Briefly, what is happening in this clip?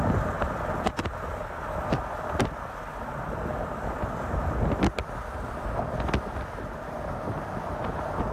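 Steady running noise of a moving vehicle, with scattered clicks and knocks.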